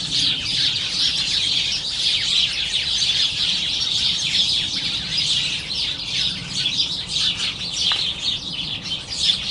Saint-Pierre-la-Garenne, France - Sparrows
The crazy sparrows are fighting on a tree, like they do every morning !